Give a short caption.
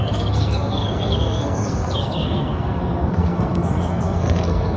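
Small birds chirping in short warbling phrases over a low, steady outdoor rumble.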